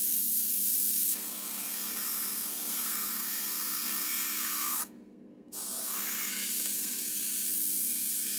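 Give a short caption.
GAAHLERI Mobius dual-action airbrush spraying paint at 0.12 MPa: a continuous hiss of air and paint that swells and eases as the lines are drawn.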